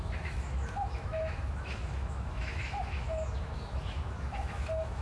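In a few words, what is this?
bird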